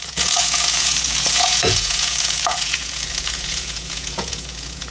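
Spicy chicken feet sizzling in a frying pan while a wooden spatula scrapes and pushes them out of the tilted pan. There are several sharp scrapes and knocks in the first three seconds, then the sizzle goes on more quietly.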